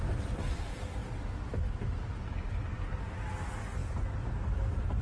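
Steady low rumble of wind and road noise from inside a moving car, with wind buffeting the microphone, growing a little louder near the end.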